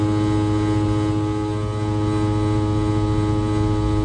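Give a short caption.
Loud humming from a 2011 Goodman 2.5-ton package heat pump just after shutdown, with the outdoor fan coasting to a stop: a steady electrical hum with a strong low tone and a stack of higher overtones.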